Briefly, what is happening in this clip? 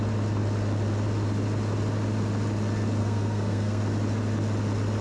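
Case 850K crawler dozer's diesel engine running steadily under load as it pushes dirt.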